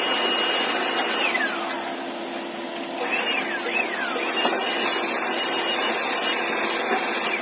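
Husky puppy whining: several high-pitched whines, some held for a second or more and then falling in pitch, others short and dropping. Under them runs a steady machine whir with a low hum.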